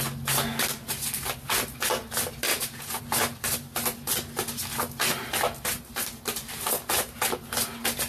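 Deck of tarot cards being shuffled by hand: a quick, irregular run of card flicks and slaps, several a second, with a faint steady hum underneath.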